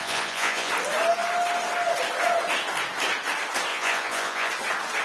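An audience applauding steadily, dense clapping from many hands, with one long held note rising above it about a second in.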